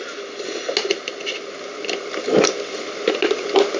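Small screwdriver undoing the screws of a metal cover plate: scattered faint clicks and ticks of the tool on the screw heads.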